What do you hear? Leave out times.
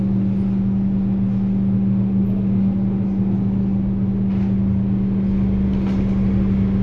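A steady low hum from a motor or electrical machine, holding one pitch throughout.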